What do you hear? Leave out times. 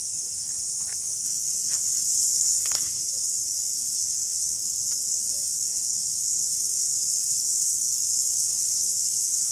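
Steady high-pitched chorus of insects, with a few faint ticks over it.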